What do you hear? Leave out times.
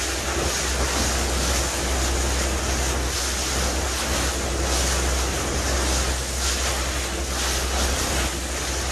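Wind buffeting the microphone on a boat under way, with water rushing and splashing along the hull and a steady engine hum underneath.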